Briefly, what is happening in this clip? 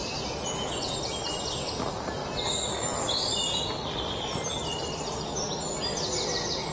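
Birds chirping and calling, with many short calls and fast trills, over a low steady background hiss.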